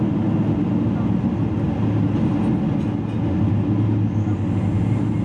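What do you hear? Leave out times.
General Electric GE90-115B turbofans at idle, heard inside the cabin of a taxiing Boeing 777-200LR as a steady low rumble and hum.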